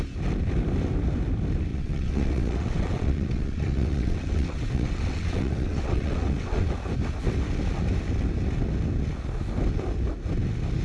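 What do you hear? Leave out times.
Heavy wind buffeting a GoPro microphone on a snowmobile running over lake ice, with the engine a faint tone under the wind noise.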